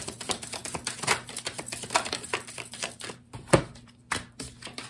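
A deck of tarot cards being shuffled by hand: a fast run of light card flicks and slaps, then a card laid down on a wooden table with a sharper tap about three and a half seconds in.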